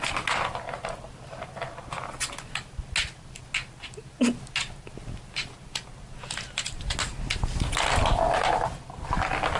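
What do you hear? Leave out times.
Light-up plastic ball rattling and rolling inside the tubes of a plastic cat-toy circuit track.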